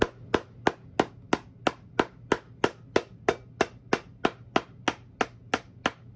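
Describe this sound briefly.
Hammer blows seating a freshly cemented rubber heel top lift onto a leather shoe heel: two lone knocks.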